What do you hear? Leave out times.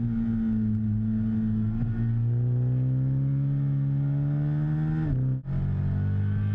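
KTM RC8 V-twin sport bike's engine heard from an onboard camera, pulling hard on track: the engine note climbs in pitch, drops back at gear changes and throttle lifts, and climbs again, over a rush of wind noise.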